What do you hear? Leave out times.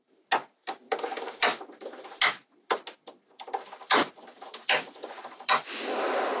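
Small magnetic balls clattering and snapping together as they are built into shape.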